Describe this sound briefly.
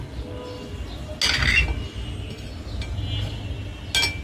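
Metal spoon clinking against a ceramic plate: about ten separate sharp clinks spread through.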